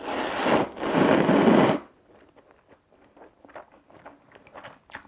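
A person slurping a mouthful of thin aglio e olio noodles: two long slurps in the first two seconds, then faint chewing clicks.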